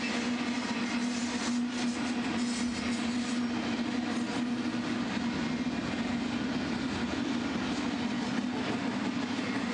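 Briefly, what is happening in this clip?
Double-stack intermodal freight train's loaded well cars rolling past: a loud, steady rumble and rattle of steel wheels on the rail, with a constant hum running underneath.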